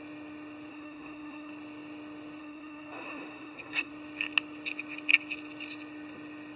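Fingers handling the hair wing and jungle cock feathers of a tube fly in the vise: a handful of soft clicks and rustles about halfway through, over a steady low hum and faint hiss.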